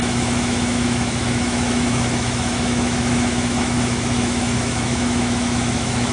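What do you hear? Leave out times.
Truck engine idling steadily: a constant hum with an even low pulse.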